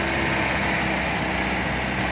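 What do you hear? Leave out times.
Steady engine and road noise of a moving vehicle, an even rushing sound that does not change.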